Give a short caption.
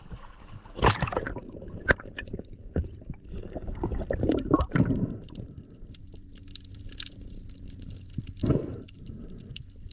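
Underwater sound on a diving camera: gurgling bubbles, water movement and irregular knocks and clicks.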